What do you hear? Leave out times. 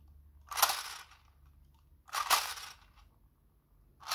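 Small plastic toy slot-machine gumball dispenser being worked over and over.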